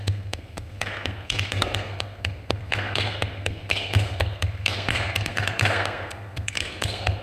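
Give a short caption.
Body percussion by a small group.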